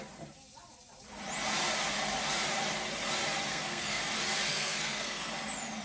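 An electric high-pressure water jetter drives a drain-cleaning jet hose, with a rushing hiss. Its motor whine starts about a second in and climbs steeply. It surges up and down about four times, then winds down in pitch near the end.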